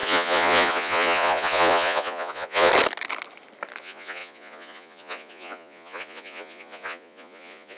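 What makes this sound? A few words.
rustling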